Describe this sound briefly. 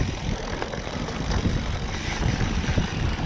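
Mountain bike ridden fast along a rough dirt trail: tyres rumbling and the bike rattling and knocking over bumps, with wind buffeting the camera's microphone.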